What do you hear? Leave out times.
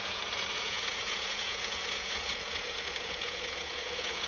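Magic Bullet personal blender running, blending a fruit smoothie.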